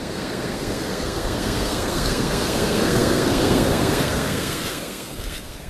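Heavy surf on a gravel beach: a large wave builds, breaks loudly around the middle and washes back down.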